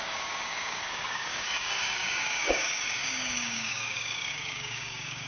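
MODERN electric miter saw's motor and blade spinning down after a cut, a whine falling steadily in pitch as it slows. A sharp click sounds just under three seconds in.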